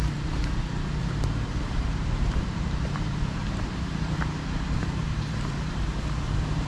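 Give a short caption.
A motor vehicle's engine running, a steady low hum.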